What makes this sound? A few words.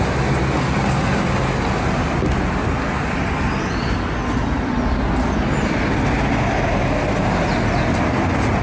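traffic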